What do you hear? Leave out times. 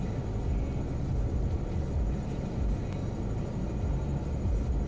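Steady low rumble inside a car cabin.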